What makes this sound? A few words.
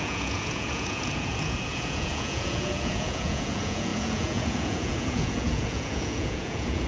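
freight train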